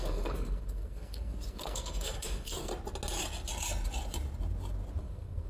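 Hand tools handled on a perforated steel cable tray: a knock right at the start, then a run of light metallic clinks and scrapes from about two to four and a half seconds in, as a steel square is set down and slid into place for marking.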